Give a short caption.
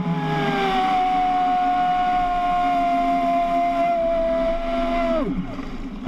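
Traxxas Spartan RC boat's electric motor whining under throttle on a 6S LiPo. The pitch steps up.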